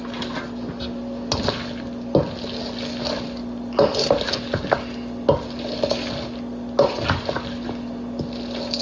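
A wooden spatula stirring egg salad in a stainless steel mixing bowl: a soft, wet swishing broken by sharp knocks, a dozen or so, irregularly spaced, as the spatula hits the metal bowl.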